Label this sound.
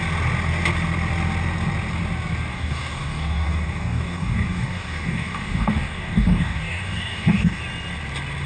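tractor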